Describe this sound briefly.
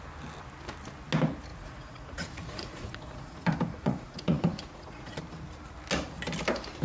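Scattered clicks, taps and knocks of a C5 Corvette's shifter boot and its plastic base plate being worked loose by hand and lifted off the console, over a low steady rumble.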